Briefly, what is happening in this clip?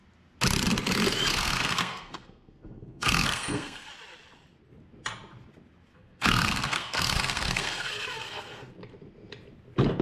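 Corded electric impact wrench hammering on the centre bolt of a flywheel puller in four separate runs.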